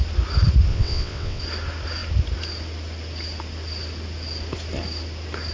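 A cricket chirping steadily, a short high chirp about twice a second. A low rumble runs under it for the first couple of seconds.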